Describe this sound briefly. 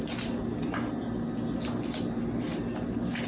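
Soft, faint handling sounds of fingers pressing and spreading sticky sushi rice over a nori sheet on a bamboo rolling mat: a few light taps and rustles scattered through, over a faint steady hum.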